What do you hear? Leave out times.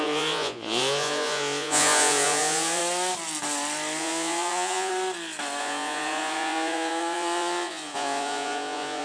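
Lancia Stratos HF Group 4 rally car's 2.4-litre Ferrari Dino V6 at full throttle, revving up through the gears with the pitch falling back on each shift. Several separate runs are cut together, with the engine note restarting at each cut.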